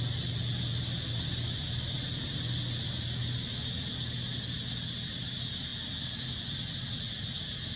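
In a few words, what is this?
engine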